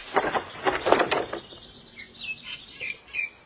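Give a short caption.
Bamboo stalk being chopped with a blade.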